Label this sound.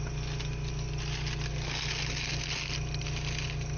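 paper drape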